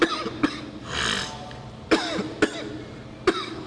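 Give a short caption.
A person beatboxing with hands cupped over the mouth: sharp mouth-made drum hits in short, evenly repeating groups over a low hummed tone.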